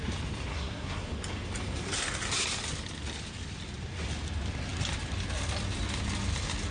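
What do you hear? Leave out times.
Metal shopping cart pushed over a concrete floor, its wheels rumbling and wire basket rattling.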